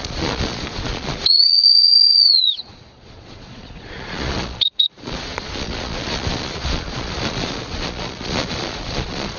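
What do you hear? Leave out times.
A dog training whistle.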